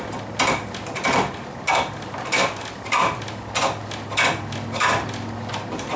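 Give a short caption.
Turning gouge cutting a wooden spindle on a cord-driven pole lathe.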